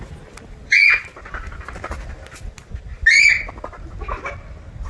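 An animal's loud, short, high-pitched calls: two in quick succession about two seconds apart, then a fainter one.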